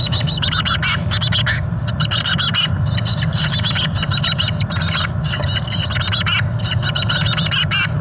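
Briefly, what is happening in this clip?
Chickadee nestlings begging in the nest box: a stop-start run of short, high, buzzy calls over a steady low hum.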